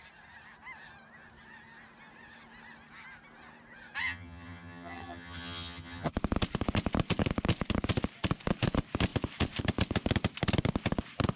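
A chorus of snow goose honking, with a few louder honks standing out. About six seconds in, a rapid volley of shotgun fire from several guns begins, dozens of shots in quick succession, and runs on to the end.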